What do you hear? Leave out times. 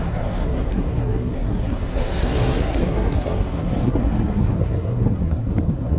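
Wind buffeting the microphone at an open window of a 4x4 driving on a gravel road, mixed with the vehicle's steady road and engine rumble.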